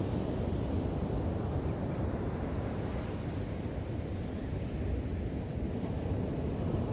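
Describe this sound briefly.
Ocean surf: waves breaking and washing up a beach, a continuous rush that slowly swells and eases as each set rolls in.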